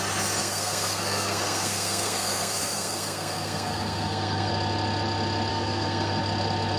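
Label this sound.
gas torch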